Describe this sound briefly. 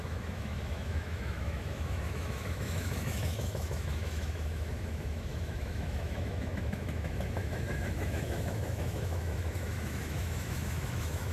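Freight cars of a manifest train rolling past close by: a steady rumble of steel wheels on the rails, with clickety-clack.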